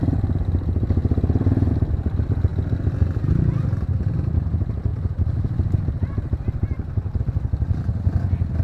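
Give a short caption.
Dirt bike engine on a steep trail climb.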